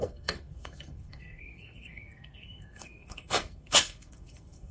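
Two short hisses from an aerosol can of CA (superglue) accelerator sprayed onto freshly glued work to cure the glue, about 3.3 and 4 seconds in. Faint handling clicks come before them.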